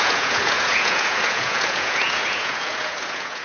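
Large audience applauding, a dense crackle of many hands clapping that gradually fades away.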